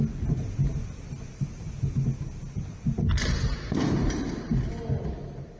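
Fencers' feet thumping and shuffling on a wooden sports-hall floor during sidesword-and-dagger sparring, with steel training blades striking: a sharp knock at the start and two clashes about three and three and a half seconds in, the second ringing briefly.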